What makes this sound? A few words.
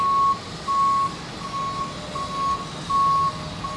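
garbage truck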